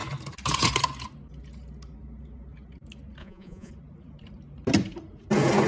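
Ice cubes tipped from a metal scoop clatter into a plastic cup of crushed watermelon in two loud rushes, followed by faint ticks of ice settling as milk is poured over it. Near the end an espresso machine starts a steady, loud whirring hum.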